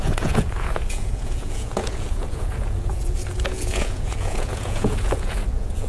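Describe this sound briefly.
Hands crushing and crumbling reformed gym chalk blocks: irregular crunching and crackling as the chalk breaks apart into powder.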